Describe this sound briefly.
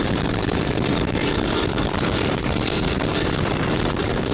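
Speedboat engine running steadily at speed, heard from aboard, with rushing water and wind buffeting the microphone.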